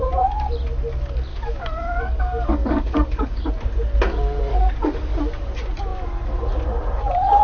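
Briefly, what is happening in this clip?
Domestic hens clucking on and off, with short calls that rise and fall in pitch, over a steady low rumble.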